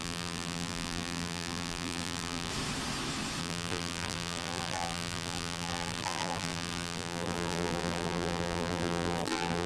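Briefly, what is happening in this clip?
Noodle-shop kitchen noise: a constant hum and hiss of machinery.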